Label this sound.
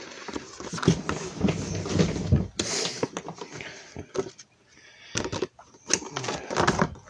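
paper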